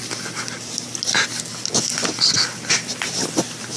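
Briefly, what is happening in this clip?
Crinkly plastic snack bag crackling and rustling in short bursts as a kitten with its head stuck inside it moves about.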